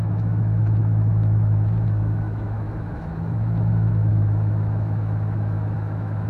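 A car driving at steady speed: the engine makes a low, steady drone over road noise, swelling louder twice.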